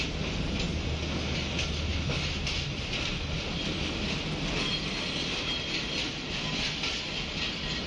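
Passenger train at a station platform: a steady low hum, with scattered clicks and clanks and a faint high squeal now and then.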